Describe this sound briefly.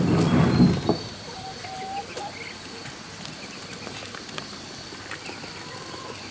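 Chickens clucking, over a steady high insect drone.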